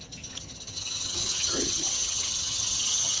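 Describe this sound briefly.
Eastern diamondback rattlesnake rattling its tail.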